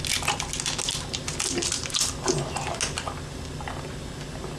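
A Hi-Chew candy's wrapper crinkling in the hands along with chewing and mouth sounds, a scatter of sharp little clicks and crackles for about three seconds, then quieter.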